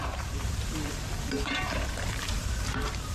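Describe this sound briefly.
Vegetables being stirred in a pot with a cooking utensil, scraping, with several sharp knocks of the utensil against the pot and a faint sizzle underneath.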